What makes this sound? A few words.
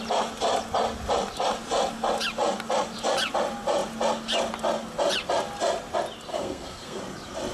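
steam locomotive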